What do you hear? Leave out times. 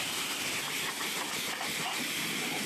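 High-pressure washer jet hissing steadily as it sprays water onto a car's side panels, wheel arch and rear window, the tone of the hiss shifting abruptly a few times.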